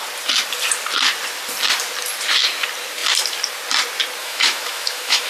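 Eating ramen noodles: a regular run of short, quiet chewing and slurping noises, about one every two-thirds of a second.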